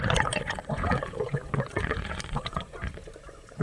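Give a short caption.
Scuba diver's breathing underwater: exhaled bubbles from the regulator gurgling in long surges, with short lulls between breaths.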